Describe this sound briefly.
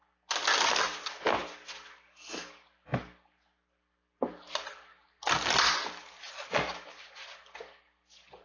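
Oracle cards being shuffled and handled.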